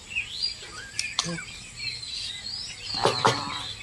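Small birds chirping in the background. Two sharp clicks about a quarter second apart come a little over three seconds in and are the loudest sounds.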